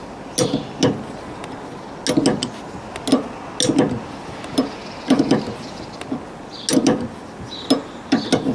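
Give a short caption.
Combination spanner clicking against the shock absorber's upper mounting nut as the nut is turned down the piston rod in short strokes, the spanner lifted off and refitted each time.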